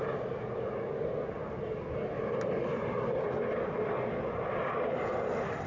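A fixed-wing aircraft passing over: a steady engine rumble that swells to its loudest about five seconds in, then eases.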